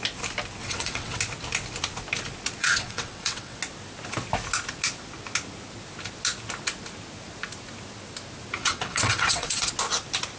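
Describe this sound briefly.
Irregular small clicks, taps and scrapes of hands and a small screwdriver working on a 1:18 RC car's plastic chassis and aluminium hub parts while screws are tightened.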